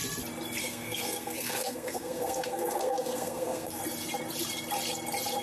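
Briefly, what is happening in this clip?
Cold tap water running into a stainless steel sink and over a clay pan as it is rinsed and scrubbed by hand, with occasional knocks and scrapes as the clay is handled.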